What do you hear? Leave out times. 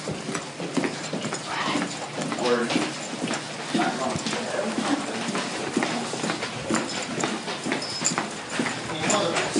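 Footsteps of several people walking on a hard hallway floor.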